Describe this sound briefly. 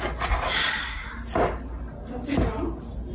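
Chef's knife slicing deli ham on a plastic cutting board: soft rubbing, sawing strokes with scattered light taps.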